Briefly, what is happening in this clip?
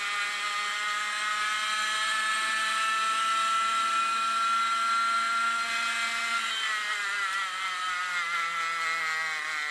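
A 100cc two-stroke kart engine heard from on board, its pitch climbing steadily down the straights.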